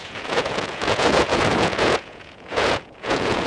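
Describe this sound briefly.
Wind buffeting the camera's microphone in loud, uneven gusts, from the rush of air while skiing downhill.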